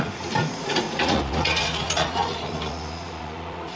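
Light metallic clicks and knocks of an Allen key on the 6 mm hex grub screw that plugs the drain in the bottom of a Harrison M300 lathe's apron, as the screw is nipped tight. About four clicks come in the first two seconds, over a low hum.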